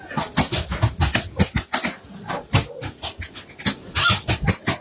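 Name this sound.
dog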